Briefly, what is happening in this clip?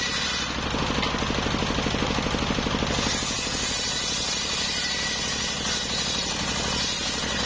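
Belt-driven table circular saw ripping a sengon log into boards.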